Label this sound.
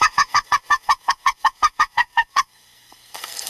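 goose call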